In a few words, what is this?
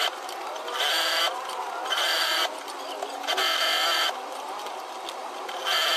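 sewing machine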